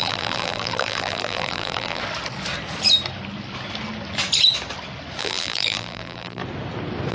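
Water spraying and pattering onto garden soil and plants with a steady hiss. Caged small parrots give a few short chirps about three, four and a half and five and a half seconds in.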